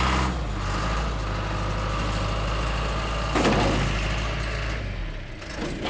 On a barnyard. The sound of a tractor with a trailer transporting wood panels upwards a muddy path.
Enscherange, Traktor
Auf einem Bauernhof. Das Geräusch von einem Traktor mit einem Anhänger, der Holzplatten einen matschigen Weg nach oben transportiert.
Enscherange, tracteur en action
Dans une basse-cour. Le bruit d’un tracteur avec une remorque qui transporte des morceaux de bois sur un chemin boueux.
Enscherange, Luxembourg, 13 September